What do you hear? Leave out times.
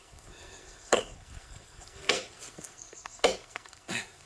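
Cold Steel Trail Hawk tomahawk chopping into a hard seasoned elm log.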